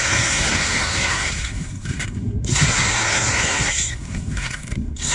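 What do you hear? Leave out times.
Zubr cordless drill driving a 130 mm NERO ice auger through ice: the motor and gears whine steadily under load while the auger grinds into the ice. It runs in several stretches.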